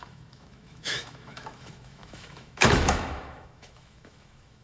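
Apartment door slamming shut about three seconds in: one sharp, loud bang that rings on for about a second in the stairwell. A quieter short sound comes about a second in.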